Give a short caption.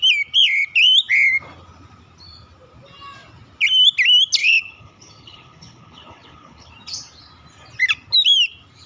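Oriental magpie-robin (kacer) singing.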